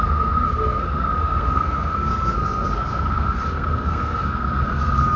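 Aerosol spray-paint can hissing in several short bursts as paint goes onto the van's side panel. A constant steady high whine and a low rumble run underneath.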